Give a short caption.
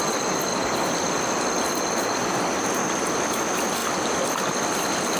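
Steady rush of a fast-flowing river, with a continuous high insect drone over it.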